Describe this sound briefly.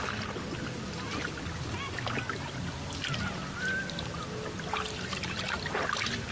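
Bare feet wading through ankle-deep running floodwater.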